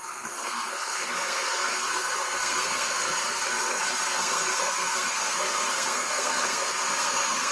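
Countertop blender switched on, its motor spinning up over about a second and then running steadily as it churns a thick butternut squash and coconut milk purée.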